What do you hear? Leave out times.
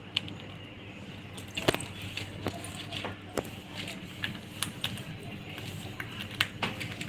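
Young rose-ringed parakeet pecking and picking grains from a small plastic bowl: irregular sharp clicks and light rattles of beak on bowl and grain, over a faint steady low hum.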